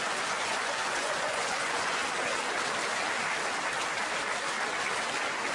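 Audience applauding: a dense, steady clapping from a large crowd.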